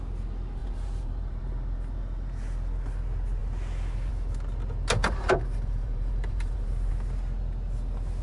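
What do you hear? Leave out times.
Audi SQ5's turbocharged V6 idling with a steady low rumble.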